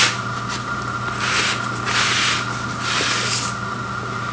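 Rustling of a vinyl LP's shrink wrap and paper inner sleeve as the record is handled and slid out of its jacket: four short swishes, over a steady faint hum.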